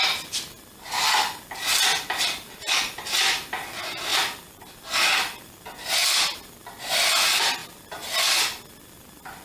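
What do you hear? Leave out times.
Steel card scraper being pushed in repeated strokes across a European beech cutting board, a rasping scrape with each pass as it shaves off dried glue squeeze-out and levels the slightly proud joints.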